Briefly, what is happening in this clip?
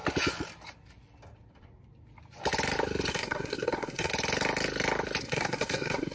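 Honda CT90's small single-cylinder four-stroke engine kick-started on its new OEM coil and condenser.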